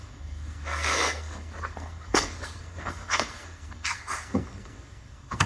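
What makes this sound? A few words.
handling noise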